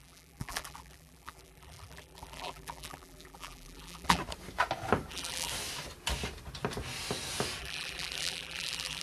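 Handling noise: rubbing and scraping with a few scattered clicks and knocks, turning into a steadier rubbing hiss from about five seconds in.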